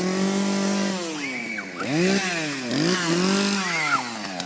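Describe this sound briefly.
Toy chainsaw's imitation engine noise.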